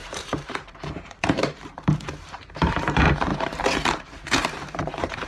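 Cardboard parcel being torn and pulled open by hand, with scraping, tearing and rustling of the box and its packing; the handling gets busier and louder about three seconds in.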